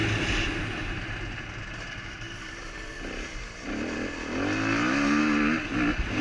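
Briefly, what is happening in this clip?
KTM motocross bike's engine, close to the on-bike microphone, revving hard and easing off as the rider works the track.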